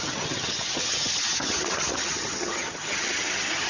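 Air hissing steadily out of the open valve of a self-inflating camping mat as it is rolled up and pressed down under the knees to squeeze it flat, with a few short rustles about midway.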